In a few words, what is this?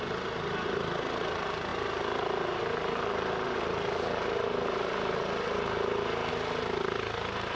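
helicopter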